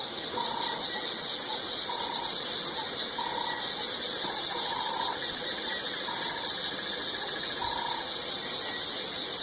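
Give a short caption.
A steady, dense high-pitched insect chorus of crickets or cicadas in dry bushveld grass.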